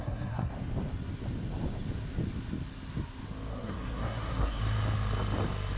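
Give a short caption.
BMW R1200GS flat-twin engine running as the motorcycle is ridden through town streets, its pitch shifting several times with the throttle.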